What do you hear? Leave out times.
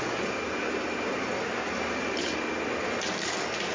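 Dyson vacuum cleaner running steadily as its cleaner head is pushed across a concrete floor and a rug.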